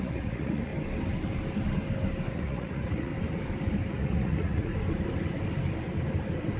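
Steady jet-engine and airflow noise heard from inside an airliner's cabin at a window seat over the wing engine, on descent. A faint steady hum runs through it.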